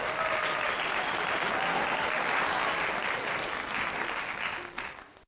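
Crowd applause, a dense steady clapping that fades out and stops shortly before the end.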